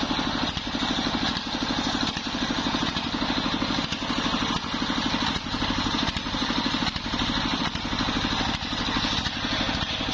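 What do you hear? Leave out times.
Stationary single-cylinder diesel engine running steadily with an even rapid thudding, driving a belt-driven circular saw blade; a higher sawing whine swells at times as the blade cuts along a waru log.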